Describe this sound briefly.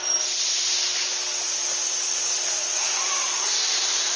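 Steady hiss with a faint hum, the background noise of a factory floor, swelling louder several times.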